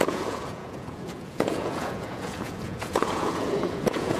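Tennis rally on a grass court: sharp racket-on-ball hits trading back and forth, about one every second or so.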